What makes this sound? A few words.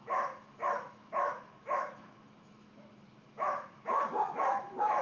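dog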